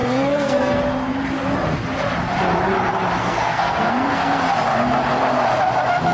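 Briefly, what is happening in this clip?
Drift cars sliding sideways: high-revving engines rising and falling in pitch over a continuous screech of tyres.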